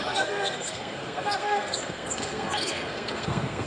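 Basketball being dribbled on a hardwood court amid a murmuring arena crowd, heard faintly with a few distant voices.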